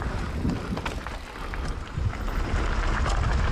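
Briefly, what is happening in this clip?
Wind buffeting a GoPro's microphone as a mountain bike rolls down a dirt and gravel flow trail, the rumble swelling and easing with speed. Tyres crunch over the gravel and the bike gives short rattles and knocks over bumps.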